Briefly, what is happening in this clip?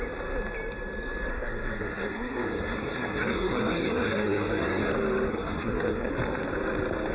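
Electric motor and gearbox of an RC scale rock crawler whining, the pitch rising and falling with the throttle as it crawls over loose rocks. There is an even rattle of gravel under the tyres and a few sharp clicks.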